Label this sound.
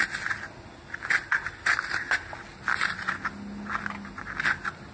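spoon scraping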